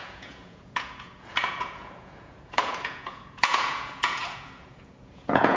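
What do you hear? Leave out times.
Clicks and clunks of plastic and metal parts from a Festool Domino DF 500 joiner as the motor unit is fitted back into its fence housing.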